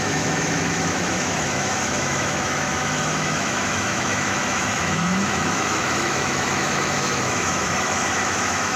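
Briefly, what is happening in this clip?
Crawler bulldozer's diesel engine working in mud, its pitch rising and falling again and again as it is throttled up and down.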